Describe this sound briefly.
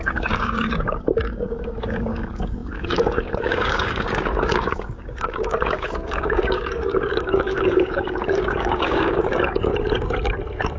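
Underwater sound picked up by a camera moving through the sea over a reef: a rushing, gurgling water noise with scattered sharp clicks.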